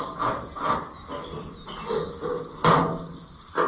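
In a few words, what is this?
hand tools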